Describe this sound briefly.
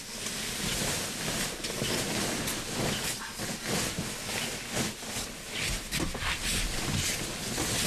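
Sleeping bag rustled and shifted about.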